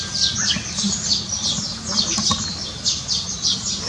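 Continuous high-pitched chirping outdoors: short, falling chirps repeated several times a second without a break.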